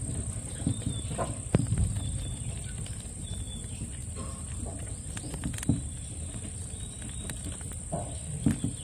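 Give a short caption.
Insects, likely crickets, giving a steady high-pitched drone, with faint scattered clicks and short chirps over it.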